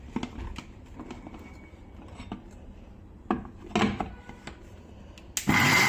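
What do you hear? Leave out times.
Sujata mixer grinder: a few clicks and knocks as the lid is pressed onto the steel jar and the jar is seated on the base.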